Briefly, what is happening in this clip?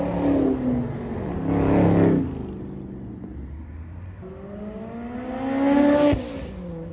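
A string of cars accelerating hard past, one after another, engines revving loudly.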